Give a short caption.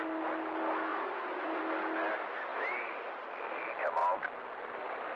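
A shortwave radio receiver plays band noise with faint, unintelligible voices and whistling tones drifting in and out.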